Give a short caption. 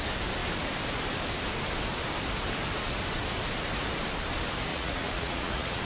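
Steady pink noise: an even, loud hiss like soft static from a radio not tuned to a station, unchanging throughout.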